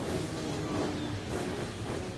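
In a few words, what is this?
motocross engines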